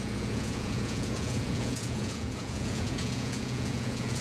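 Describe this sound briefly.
Mercedes-Benz OM 924 LA four-cylinder inline turbo-diesel of an OF-1722M city bus running, its engine note shifting in pitch as the bus drives.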